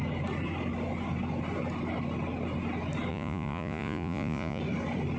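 Steady cabin noise of a jet airliner in flight: the drone of its engines and the rush of air past the fuselage, with a constant low hum underneath.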